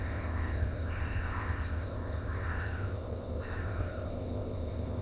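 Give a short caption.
A crow cawing.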